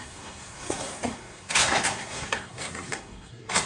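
Rustling and small knocks from handling a quilted nylon puffer jacket and a sheet of paper, with one louder rustle about two seconds in.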